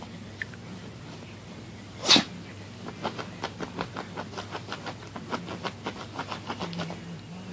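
A newborn Maltese puppy sneezes once, a short sharp burst about one and a half seconds in. Then comes a run of soft quick clicks, about five a second.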